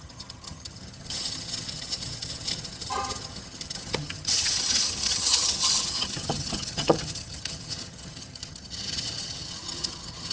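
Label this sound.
soldering iron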